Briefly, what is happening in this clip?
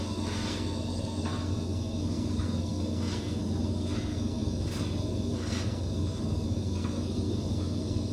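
A steady low mechanical hum, with scattered light clicks and taps over it.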